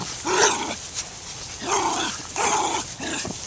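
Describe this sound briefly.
Dogs play-growling while tugging on a toy between them.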